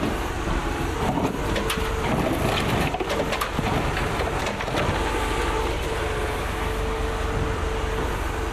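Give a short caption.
Street traffic with heavy vehicle engines running: a steady low engine rumble and hum.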